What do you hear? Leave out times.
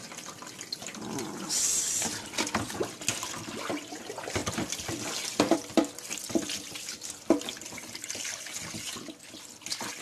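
Kitchen tap running into a stainless steel sink while raw chicken wings are rinsed and rubbed by hand in a plastic colander, with irregular wet splashes and knocks as the wings are turned under the stream.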